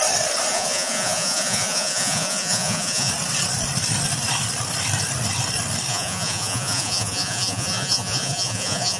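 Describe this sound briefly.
A hand-cranked ice auger drilling a hole in river ice: the blades keep up a steady rasping scrape as they shave the ice.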